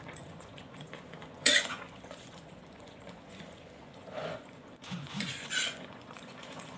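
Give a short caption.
A metal spatula stirs chicken and bamboo shoots in an aluminium electric wok, scraping the pan.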